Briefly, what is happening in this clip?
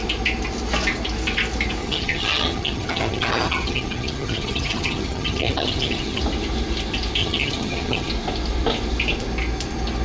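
Steel ladle clanking and scraping against a carbon-steel wok, in irregular metallic clinks, over the steady low rumble of a lit gas wok burner.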